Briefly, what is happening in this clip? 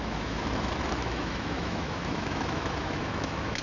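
Several coupled Class 37 diesel locomotives' English Electric engines running with a steady low rumble as they move off.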